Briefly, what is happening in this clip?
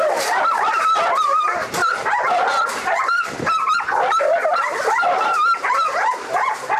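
Two dogs barking, yelping and whining at each other in a nonstop agitated stream, one of them a pit bull–pointer mix shut in a steel kennel, in an aggressive standoff. A few sharp knocks come through the calls.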